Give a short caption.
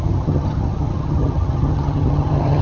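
Road traffic: a steady low rumble of heavy vehicles.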